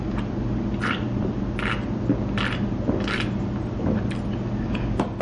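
A person gulping a drink from a can into a close microphone: four swallows about three-quarters of a second apart, then a few sharp clicks near the end.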